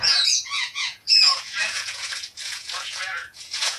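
A baby's high-pitched squeals and babble, mixed with the crackle of a plastic shopping bag being grabbed and crumpled by small hands, in irregular bursts.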